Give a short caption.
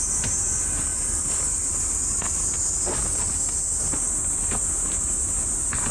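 Steady high-pitched insect chorus.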